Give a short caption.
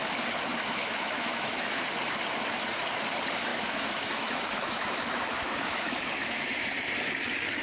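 Creek water rushing steadily over a beaver dam of sticks and branches.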